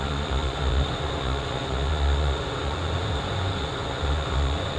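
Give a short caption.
Steady low rumble of background shop machinery.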